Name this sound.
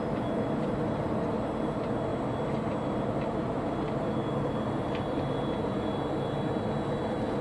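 machinery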